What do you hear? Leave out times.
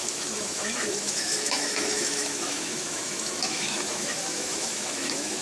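Imitation crab sticks shallow-frying in oil in a wok: a steady sizzle with frequent small pops, and now and then light clicks of a metal spatula and tongs turning the sticks.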